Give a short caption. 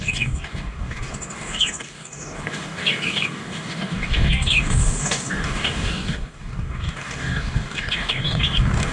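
Birds chirping on and off, short high calls scattered throughout, over a faint low background rumble.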